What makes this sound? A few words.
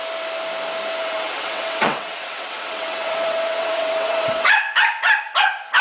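dog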